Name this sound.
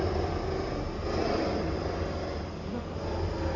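engine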